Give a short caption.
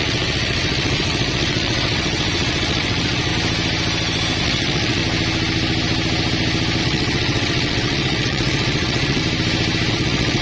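Sawmill band saw running and cutting through a pine beam: a steady machine hum with the hiss of the blade in the wood.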